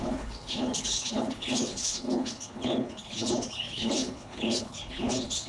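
Budgerigars chirping and chattering in short, high, irregular bursts, over a low, regular pulsing sound about twice a second.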